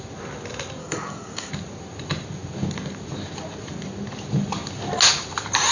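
Light scattered clicks and taps of a battery adapter being fitted to a Bosch 12V cordless drill body, then a sharp click about five seconds in. Near the end the drill's motor starts up with a rising whine.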